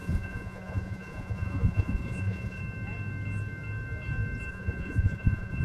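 Railroad grade-crossing warning bells ringing in a rapid, even dinging, the signal that a train is approaching. A low rumble runs underneath.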